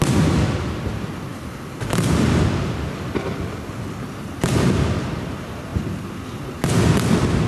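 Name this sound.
fireworks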